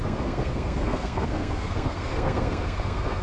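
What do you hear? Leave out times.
Steady low rumble of a vehicle on the move, unbroken throughout.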